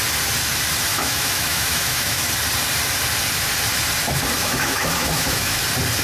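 Stuffed squid and softened chopped onion frying gently in a pan, a steady soft sizzle, with a few light taps about three and a half to four and a half seconds in as the squid are settled into the pan by hand.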